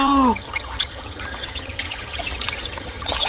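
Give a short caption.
Shallow muddy water splashing and trickling as people wade and handle it, with many small splashes throughout.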